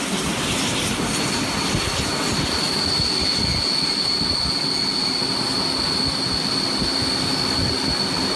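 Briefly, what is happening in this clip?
Steam-hauled heritage passenger trains running on rails: wheels clattering over the track.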